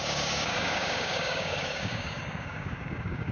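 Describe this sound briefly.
Harbor Freight Predator 212 single-cylinder engine (6.5 horsepower) in a Farmall tractor, running louder as the tractor drives up a bank.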